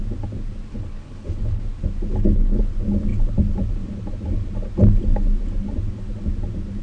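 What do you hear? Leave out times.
Kayak under way on a Torqeedo electric outboard.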